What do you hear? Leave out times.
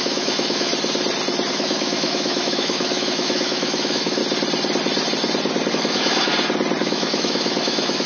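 Engine-driven sawmill circular saw with a modified ripping blade, splitting timber along the grain.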